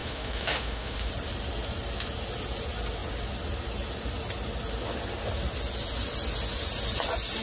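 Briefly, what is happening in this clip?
Diced onions sizzling in a frying pan while being stirred with a wooden spatula.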